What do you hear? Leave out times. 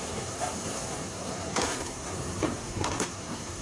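A small hand trowel scraping and scooping moist compost out of a plastic bucket, giving a handful of short scrapes and knocks.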